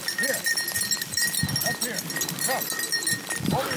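Dry grass and brush swishing and crackling as someone walks through tall dead cover, with a few short voice-like calls that rise and fall in pitch.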